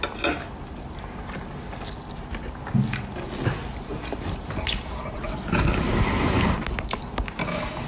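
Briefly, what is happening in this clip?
A person chewing a mouthful of rice and sardines.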